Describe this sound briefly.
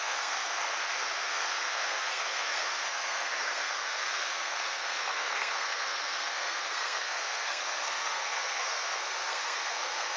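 Mountain headwater stream rushing over rocks and small cascades: a steady, dense rush of flowing water.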